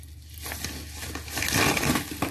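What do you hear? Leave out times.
White plastic postal bag being torn open and crinkled by hand, in irregular rustling bursts.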